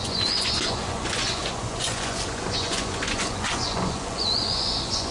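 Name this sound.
bird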